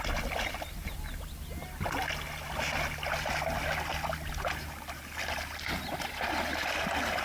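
A dog wading in shallow water, splashing and sloshing in uneven bursts as its legs churn the water.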